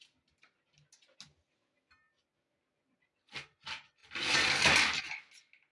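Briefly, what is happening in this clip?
A cat pushing at a large raw bone in a stainless-steel dog bowl of kibble.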